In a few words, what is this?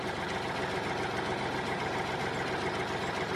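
tractor engine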